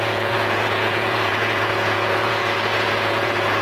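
An engine running at a constant speed: a steady low drone with a fainter steady tone above it, unchanging throughout.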